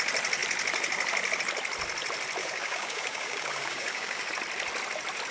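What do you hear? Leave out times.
Miniature toy diesel-engine water pump running with a fast, even mechanical rattle.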